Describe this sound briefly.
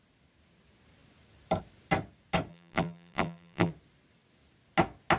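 Hammer driving nails into old wooden planks.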